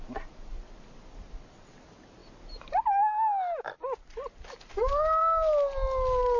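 Six-week-old long-haired German shepherd puppy crying: one cry about three seconds in, a few short yelps, then a long high cry that slowly falls in pitch near the end.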